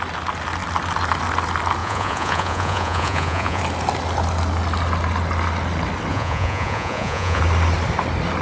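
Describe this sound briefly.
Outdoor parking-lot ambience: a steady low hum with faint vehicle and traffic noise.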